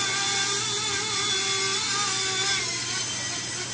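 Blade mSR X micro RC helicopter in flight, its small electric motors and rotors giving a steady buzz like a bumblebee, made of several high tones that waver slightly in pitch.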